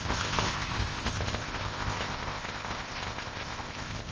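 Rain on a tent's fabric fly, heard from inside the tent as a steady hiss with scattered small ticks, over low wind noise.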